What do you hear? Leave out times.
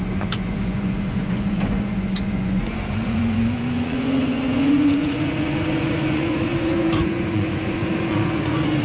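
New Holland T6.180's six-cylinder diesel engine running under load while spreading slurry, heard from inside the tractor cab.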